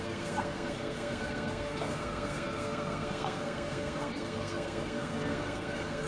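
Ultrasonic tank (72 kHz, 300 W) running with a submerged plastic container: a steady hiss of agitated water with a constant hum tone and a fainter whistle that sags in pitch and recovers, and a couple of light ticks.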